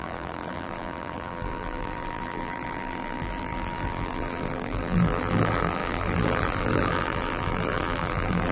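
Freshly overhauled four-cylinder SOHC engine of a 1999 Honda Civic idling steadily. From about five seconds in it gets louder and rises and falls unevenly as the throttle is worked. It runs smooth.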